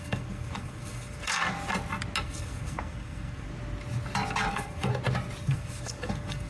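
A pry bar knocking and clanking against a Honda Ridgeline's oil pan as the pan is pried loose from its silicone seal: a few sharp knocks, the loudest about a second in and near the end, with a quick run of them in the middle, some with a short metallic ring.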